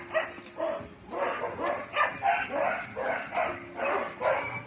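Dogs barking repeatedly, about three barks a second.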